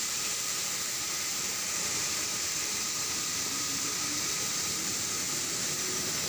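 Flour mill plant running: a steady, loud rush of machine and air noise with a strong hiss. A faint whine rises slowly in pitch from about three and a half seconds in.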